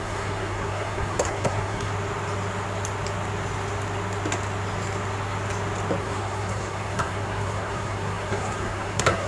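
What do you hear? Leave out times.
Kitchen scissors snipping through blue swimmer crab legs and shell.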